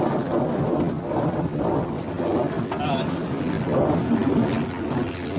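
Steady rumble and rush of air in the cockpit of a two-seat glider during its towed takeoff run behind a tug plane.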